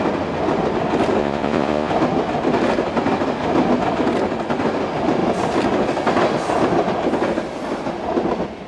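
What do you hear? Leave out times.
Passenger train passing over a stone arch viaduct.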